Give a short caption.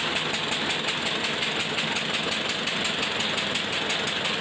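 12 HP single-cylinder stationary diesel engine running steadily at constant speed with an even, rapid beat, driving a rice huller.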